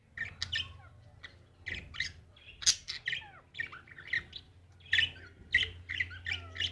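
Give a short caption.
Two pet parrots, an Indian ringneck parakeet and a small yellow parakeet, squabbling: rapid chattering chirps.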